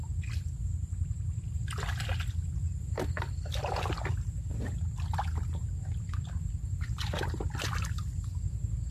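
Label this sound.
water splashing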